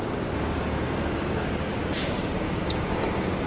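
City street traffic: a steady low rumble of vehicle engines, with a short sharp hiss a little over one and a half seconds in.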